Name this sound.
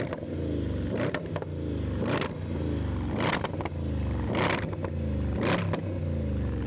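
car engine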